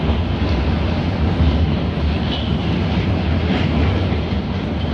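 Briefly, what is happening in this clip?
New Orleans streetcar running along its track, heard from inside the car: a steady, loud rumble of steel wheels on the rails and the car's running gear.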